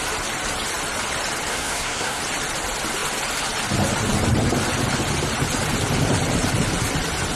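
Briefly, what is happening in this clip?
Steady rain with low rolls of thunder.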